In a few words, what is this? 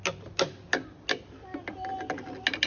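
guiro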